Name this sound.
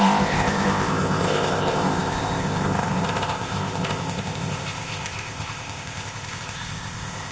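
moped engine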